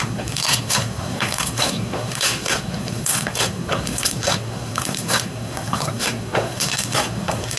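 Clear slime tinted with mixed-in eyeshadow being squeezed and kneaded by hand, giving off quick, irregular sharp wet pops and squelches as trapped air bubbles burst.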